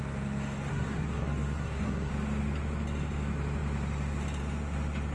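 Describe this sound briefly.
Hydraulic excavator's diesel engine running steadily, its note shifting now and then as the boom and bucket work. A few brief knocks and scrapes come as the bucket nudges a culvert pipe into line.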